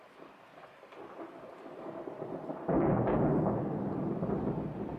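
Thunder rumbling: a roll that builds, breaks loudest about two and a half seconds in, then slowly fades.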